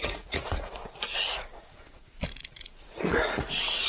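Spinning reel and rod handling noises as a large pike is played on the line: scattered clicks and rustles, with a quick run of ticks about two and a half seconds in.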